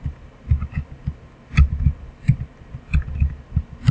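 Computer keyboard being typed on slowly: irregular soft key clicks with dull thumps, a few keystrokes a second at most.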